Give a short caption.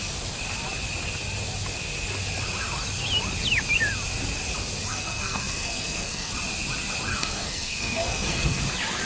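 Garden ambience: an insect's high buzz repeating in long pulses with short gaps, and scattered short bird chirps and whistles over it.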